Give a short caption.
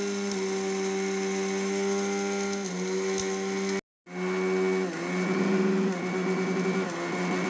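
Sumeet mixer grinder running with its steel dry jar, grinding dry-roasted whole spices to powder. After a click.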